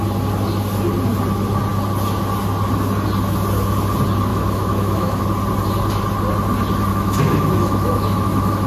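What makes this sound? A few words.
refrigeration hum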